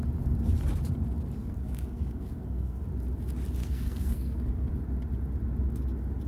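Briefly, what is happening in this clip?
A car driving along, heard from inside the cabin: a steady low rumble of engine and tyre road noise.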